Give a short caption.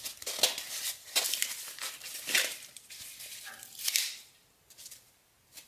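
Knife sawing into a fake peach with a crumbly white foam-like inside, making scratchy crackling and crunching strokes, with clicks of cutlery against a china plate.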